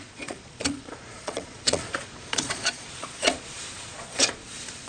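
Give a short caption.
Irregular metallic clicks, clinks and light scrapes as a thin wire clip is worked off a front disc brake caliper, partly with a screwdriver.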